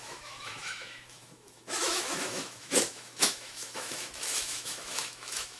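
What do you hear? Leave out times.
Rummaging through a nylon backpack: irregular rustling of fabric and packed gear with sharp clicks and knocks, and a zipper being worked.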